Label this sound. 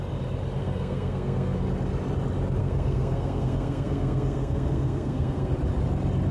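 combine engine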